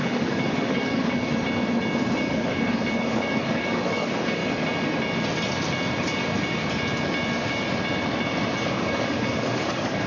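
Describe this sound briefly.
Empty intermodal well cars of a freight train rolling steadily past: continuous wheel-on-rail noise, with a steady high-pitched ring throughout.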